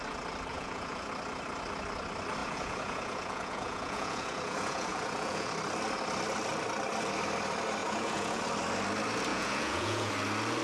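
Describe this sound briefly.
Diesel engine of a 6x6 prototype trial truck working under load as it crawls through a deep rut.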